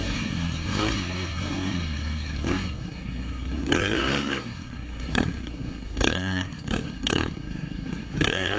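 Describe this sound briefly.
Dirt bike engine revving hard, its pitch rising and falling over and over as it is throttled and shifted through the gears, with a few brief sharp drops in level. Heard from a helmet-mounted camera, with steady wind rush over the engine.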